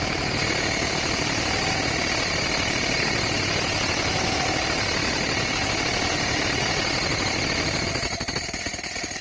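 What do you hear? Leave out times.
Metal lathe with a heavy parting tool cutting into a spinning metal wheel to remove its centre: a loud, steady cutting noise with several high ringing tones.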